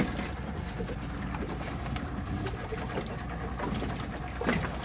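Steady low rumble of wind on the microphone aboard a small boat, with a few light scattered knocks and clicks as the lobster catch is handled on deck.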